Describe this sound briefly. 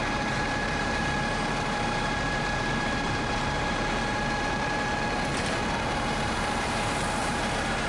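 Vehicle engine idling in street traffic: a steady hum with a constant whine over it.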